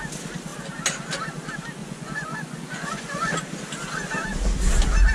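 A flock of geese honking, many short calls overlapping. The calling grows louder near the end as a low rumble comes in.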